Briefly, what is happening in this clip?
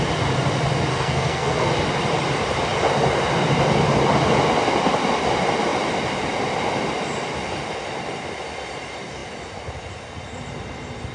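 Empty bitumen tank wagons rolling past and away behind a Colas Class 70 diesel locomotive, its engine working as it starts to climb the bank.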